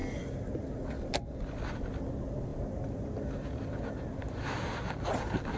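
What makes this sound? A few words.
fishing reel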